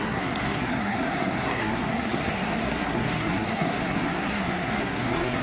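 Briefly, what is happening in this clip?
Steady cabin noise of a Boeing 767-200 taxiing, its engines at idle: an even rush with a thin high whine held throughout.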